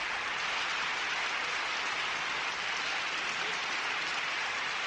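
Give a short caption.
Theatre audience applauding steadily. The clapping starts suddenly and keeps an even level.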